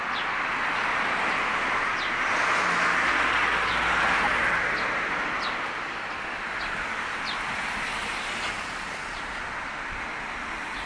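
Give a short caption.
Road traffic: cars passing one after another.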